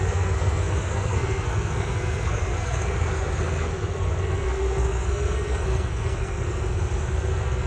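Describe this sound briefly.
Old fire truck driving steadily, its engine running, heard from inside the cab.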